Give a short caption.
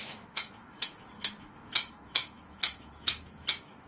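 Scissors snipping through the roots of a beech bonsai during root pruning. There are a couple of single snips early on.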